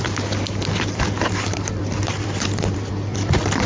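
Clear plastic packaging of a squishy toy crinkling and rustling as it is handled, with a handful of separate sharper crackles, over a steady low hum.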